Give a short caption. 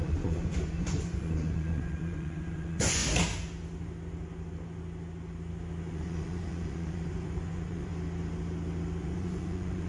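Munich U-Bahn train heard from inside the car, rumbling.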